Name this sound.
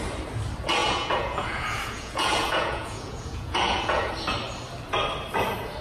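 exercise machine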